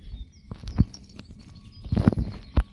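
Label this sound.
sheep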